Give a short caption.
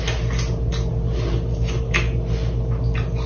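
A person eating cereal with milk from a bowl with a spoon: scattered short crunches and spoon clicks.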